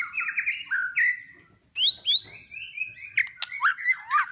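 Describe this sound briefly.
White-rumped shama singing vigorously (gacor): a long, varied run of clear repeated whistles, fast trills and sharp clicking notes.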